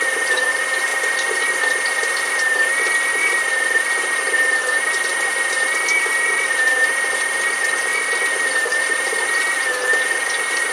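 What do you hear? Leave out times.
Bench-mounted Vivolo oil pump driven by a brushless electric motor, running steadily under pressure: a high whine that wavers slightly in pitch, over a steady hiss.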